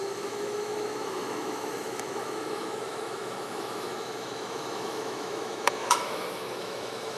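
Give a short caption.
Steady mechanical hum and hiss from shop equipment.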